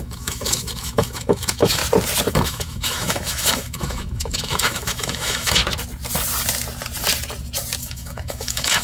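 Paper pages of a handmade junk journal being turned and handled: scattered rustles and light taps, with one sharper snap near the end.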